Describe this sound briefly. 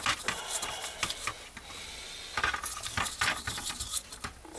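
Rapid scraping and scrubbing of a hand tool against the metal body of a Toyota Avensis D-4D diesel EGR valve, in bursts of quick strokes with short pauses, as caked carbon deposits are cleaned off it.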